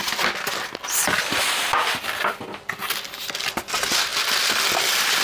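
Packing being pulled out of a cardboard TV box: a foam block and sheet packing rustling and crinkling, with scattered knocks and scrapes against the cardboard. The crinkling is denser and steadier in the second half.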